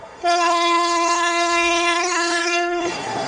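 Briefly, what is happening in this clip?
Indian Railways express train approaching at speed: its rumble grows.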